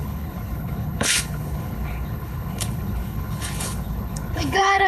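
A shovel scooping and dumping loose soil: a brief scrape at the start and a louder, sharper one about a second in. Near the end a child's high-pitched voice starts speaking.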